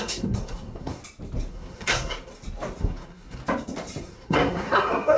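Several separate clunks and knocks of a door being worked on a set, with a brief voice near the end.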